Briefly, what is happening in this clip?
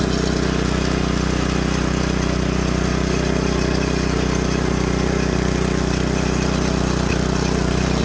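Yard Machines front-tine rototiller's small gasoline engine running steadily at an even speed as its tines dig through the soil.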